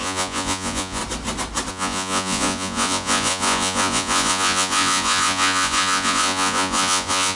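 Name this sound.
paintbrush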